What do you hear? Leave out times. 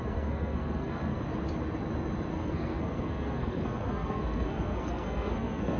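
Distant, steady rumble of rail traffic and city noise around a large railway station, with a deeper low rumble that swells and fades a few times.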